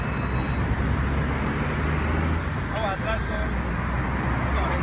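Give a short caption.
Steady road traffic noise from vehicles on a busy highway, a continuous low rumble with no single event standing out.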